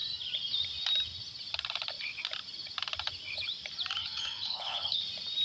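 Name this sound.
animal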